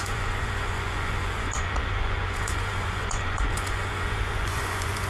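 A few faint, scattered clicks from an e-cigarette, a Lavatube mod with an iGO-L rebuildable dripping atomiser, being handled and fired for a first test burn.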